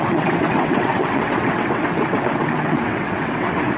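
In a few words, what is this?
water splashing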